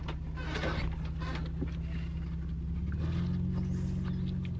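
Car engine running, heard from inside the cabin as a steady low hum; its pitch rises for about a second and a half a little past the middle, then drops back.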